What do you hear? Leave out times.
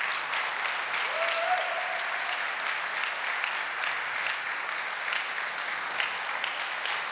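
Audience applauding, with a few voices calling out.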